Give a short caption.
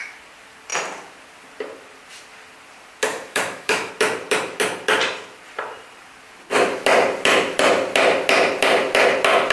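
A hammer lightly tapping magnet segments into their slots in the metal rotor shell of an e-rickshaw hub motor.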